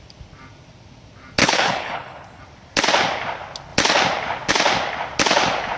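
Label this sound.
handgun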